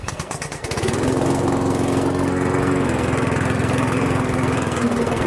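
Cobra MX460SPC self-propelled petrol lawn mower's OHV engine being pull-started from cold after priming: it catches about a second in and settles into a steady run.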